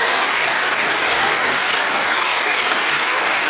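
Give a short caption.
Audience applauding with steady, even clapping.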